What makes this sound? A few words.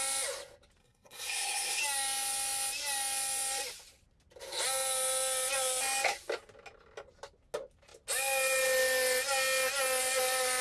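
drill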